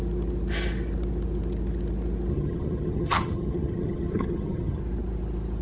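A car engine idling, heard from inside the cabin as a steady low rumble, with one sharp click about three seconds in.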